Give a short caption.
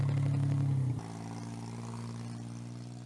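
1990 Pontiac Firefly's small three-cylinder engine running, fed from a plastic boat tank used as an external fuel tank.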